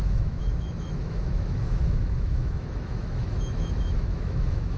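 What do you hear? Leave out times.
Inside the cabin of a 2018 Mitsubishi Pajero Sport driving fast on a highway: a steady low rumble of tyres, wind and engine drone.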